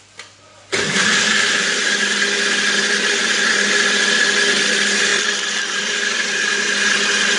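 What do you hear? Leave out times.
Countertop blender running steadily with a constant pitch, puréeing boiled orange peel with olive oil.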